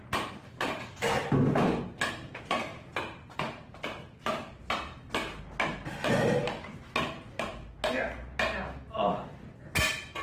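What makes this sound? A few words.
wooden sticks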